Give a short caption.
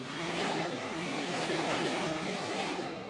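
Monster truck engines revving hard in repeated surges.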